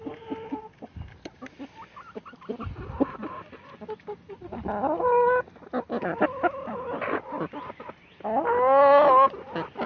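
Backyard hens clucking and calling as they peck sunflower seeds from a hand, with short pecking clicks between the calls. The loudest sound is a long, wavering call about eight and a half seconds in.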